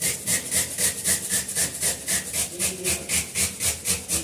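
White radish (mooli) grated on a hand grater: a steady run of rasping strokes, about four a second.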